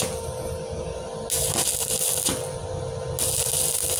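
Stick-welding (MMA) arc from an IGBT inverter welder at 80 amps, crackling and sizzling in three stretches with short, quieter lulls between. The arc sound is smooth, not harsh.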